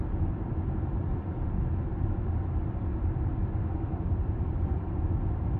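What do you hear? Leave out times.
Steady low road and tyre rumble heard inside the cabin of an electric Tesla Model S cruising at highway speed, about 60 mph.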